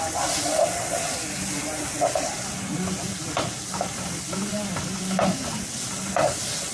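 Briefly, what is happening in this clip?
Sliced onions and garlic sizzling steadily in a nonstick frying pan, stirred with a wooden spoon that knocks against the pan at irregular moments.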